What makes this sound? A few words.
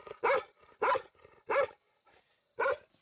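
dog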